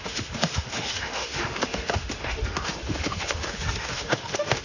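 Horses' hooves on a leaf-covered dirt trail, with irregular thuds and crunches as an excited bay horse jigs along behind.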